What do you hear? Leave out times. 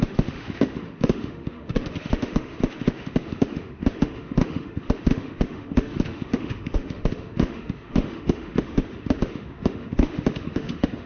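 Fireworks display: a rapid, continuous barrage of bangs and crackling bursts.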